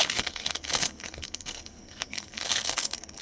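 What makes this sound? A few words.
foil wrapper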